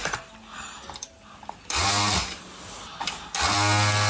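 Operation board game's electric buzzer going off as the patient's red nose lights up: a steady buzz that cuts out just after the start, sounds again briefly about two seconds in, and comes back and holds from about three and a half seconds in, with a few light clicks just before.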